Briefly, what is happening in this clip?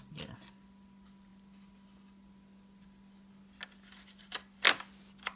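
A 2.5-inch laptop hard drive in its metal tray clicking and knocking against the plastic underside of a Dell Inspiron 9400 as it is seated in the drive bay.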